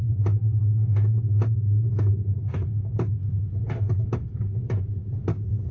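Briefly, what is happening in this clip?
Mountain Innovations Rollbob alpine coaster sled running down its rail track: a steady low rumble from the wheels.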